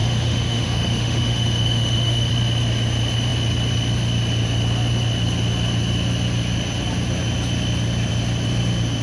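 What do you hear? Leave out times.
Pulling tractor engine idling steadily, with a constant high whine over its low hum and no revving.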